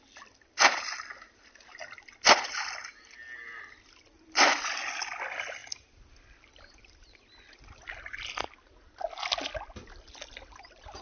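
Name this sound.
water splash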